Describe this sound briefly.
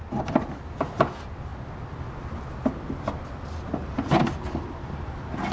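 Hard plastic clicks, knocks and rattles as the Honda S2000's cabin air filter in its plastic frame is worked out of its housing and handled, in four short clusters.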